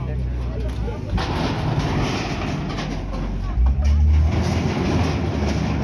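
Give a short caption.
Wheel loader's diesel engine running steadily as its bucket knocks down a makeshift shed.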